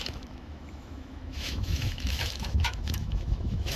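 Plastic tarpaulin rustling as a hand pushes it aside, then a few short crackles and scrapes of handling around rusted sheet metal, over a low rumble.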